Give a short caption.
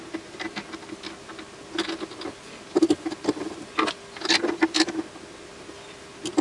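Small handling noises.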